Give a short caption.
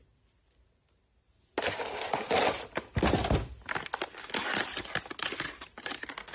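Packaging handled close up: clicks, taps and knocks of a cardboard gift box and the items inside it, in short bursts separated by silent gaps.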